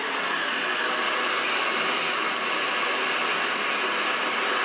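BaByliss Pro ItaliaBRAVA hand-held blow dryer running steadily, blowing onto hair wrapped around a round brush during a blowout.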